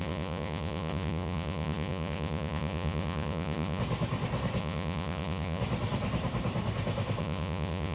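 Twin EMD diesel locomotives running under power with the moving train: a loud, steady, rapid throbbing.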